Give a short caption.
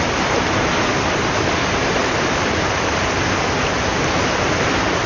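Loud, steady rush of fast river current running over a rocky bank.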